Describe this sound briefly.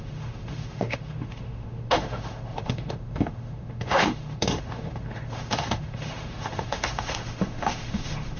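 Cardboard trading-card box being opened and handled.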